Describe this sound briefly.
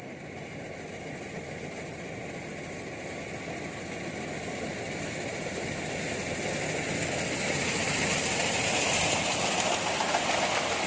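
Rice combine harvester running, its engine hum and cutting and threshing machinery together in one steady mechanical noise.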